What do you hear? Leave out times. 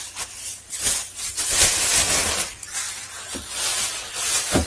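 Plastic shopping bag rustling and crinkling in irregular bursts as items are packed into it.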